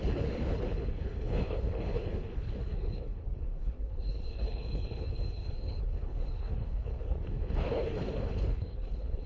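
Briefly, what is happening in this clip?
Wind rushing over the microphone of a paraglider in flight: a loud, steady low rumble that swells with gusts several times. Faint high steady tones come and go.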